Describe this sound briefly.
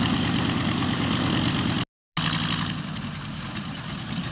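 A B-25 Mitchell bomber's Wright R-2600 radial engines running steadily at ground idle.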